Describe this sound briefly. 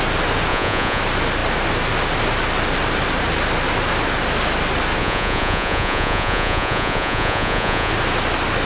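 Heavy rain falling in a steady hiss.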